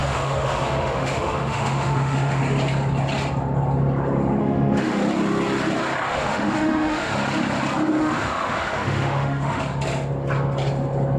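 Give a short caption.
Vermeer BC1500 brush chipper running at full throttle, loud and steady.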